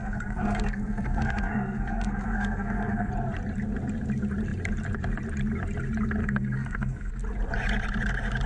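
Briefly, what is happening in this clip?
Underwater ambience picked up by an action camera in its housing: a loud, steady low rumble with a constant low hum and scattered faint clicks.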